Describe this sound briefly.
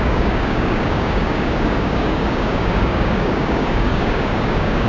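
Niagara Falls' plunging water making a steady, unbroken rush of noise.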